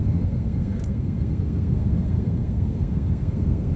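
Steady low rumble of a Boeing 767-300ER heard inside the cabin while the airliner rolls along the runway: engine and rolling noise, with two faint high clicks, one about half a second in and one near the end.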